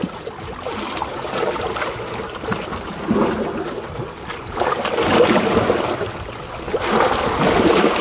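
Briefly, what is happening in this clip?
Small sea waves lapping and washing at the shore.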